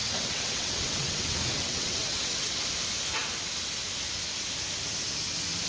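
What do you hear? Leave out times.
Steady loud hiss of forge-shop equipment working hot steel.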